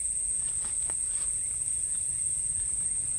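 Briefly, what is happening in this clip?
Continuous high-pitched insect chorus, a steady unbroken shrill whine.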